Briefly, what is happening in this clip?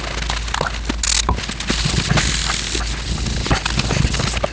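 A small brass wire brush scrubbing and scraping along the metal rails of an aluminium lathe bed, broken by many sharp clicks and taps as the tool and parts knock against the metal.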